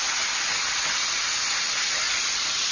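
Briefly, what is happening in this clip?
Steaks sizzling in hot fat in a cast iron skillet, just turned over: a loud, steady hiss.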